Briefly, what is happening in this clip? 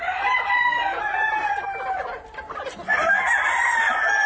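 Blue Old English Game roosters crowing again and again, a dozen or so crows one after another, some overlapping, with hens clucking between them.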